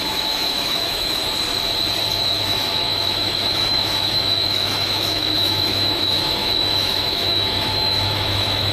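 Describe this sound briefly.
Plastic net extrusion line running: a steady machine drone with a constant high whine and a low hum underneath.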